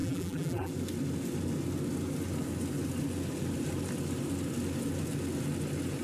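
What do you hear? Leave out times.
Kubota DC70 Pro combine harvester running steadily under load while driving and cutting rice: its diesel engine and threshing machinery make a loud, even, unbroken drone.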